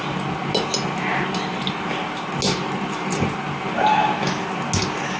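A fork mashing fried zucchini on a plate: a few scattered clicks and clinks of the fork against the plate, the loudest about two and a half seconds in, over a faint steady hum.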